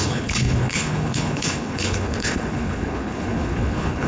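Crisp fried pani puri shell crunching: about seven sharp crackles in the first two and a half seconds.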